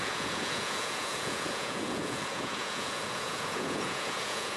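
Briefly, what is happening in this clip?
John Deere S680 combine's diesel engine and threshing machinery running steadily while harvesting corn.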